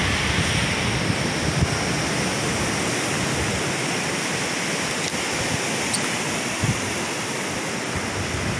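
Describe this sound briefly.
Steady rushing of sea surf and wind on an open coast, with wind buffeting the microphone in irregular low gusts.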